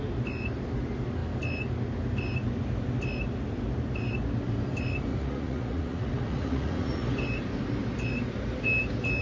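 Tower crane running with a steady low mechanical hum while the hook hoists, and a short high warning beep sounding about once a second, pausing for a couple of seconds midway, then starting again.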